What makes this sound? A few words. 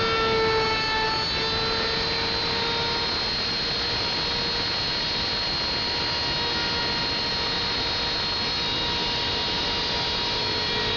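router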